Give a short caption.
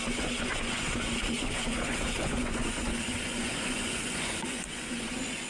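Mountain bike rolling down a rough, rocky dirt trail.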